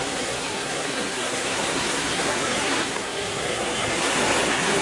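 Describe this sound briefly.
Surf breaking and washing up the beach, with wind buffeting the microphone.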